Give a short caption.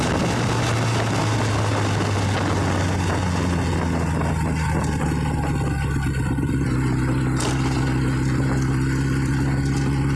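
Motorcycle engine running under way.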